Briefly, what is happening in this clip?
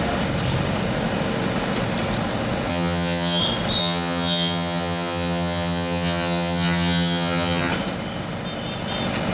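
Diesel engines of JCB 3DX backhoe loaders running steadily as the backhoes dig.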